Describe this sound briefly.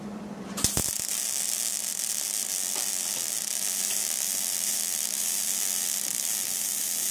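MIG welder running a bead of steel onto a transmission pan.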